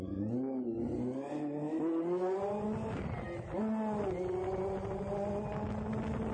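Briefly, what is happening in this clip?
Honda CBR400RR NC29 motorcycle's inline-four engine running under way.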